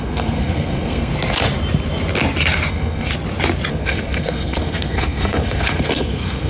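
Cardboard product box being opened by hand: flaps and inner card rustling and scraping, with scattered sharp clicks and taps, the sharpest about one and two seconds in.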